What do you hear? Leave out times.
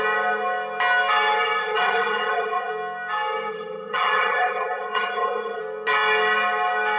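Two bronze church bells, one cast in 1772, swinging on their original yokes and clappers and ringing together.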